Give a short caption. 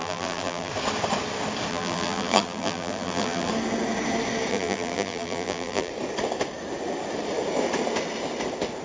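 An electric-locomotive-hauled passenger train passes close by, its wheels clattering over the rail joints as the coaches roll past.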